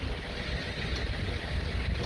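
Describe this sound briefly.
Outdoor city ambience.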